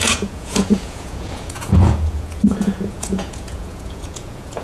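A fingernail picking at and peeling a small label sticker off the printer's plastic frame: a few scattered light clicks and scratches with one dull knock, mostly in the first three seconds.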